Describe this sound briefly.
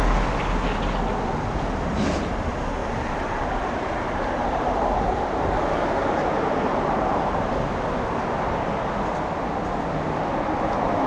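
Passing street traffic: a steady wash of car and road noise.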